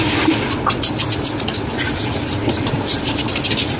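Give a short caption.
Small kitchen knife slicing onions on a steel plate: a run of quick, scratchy cuts with the blade touching the metal.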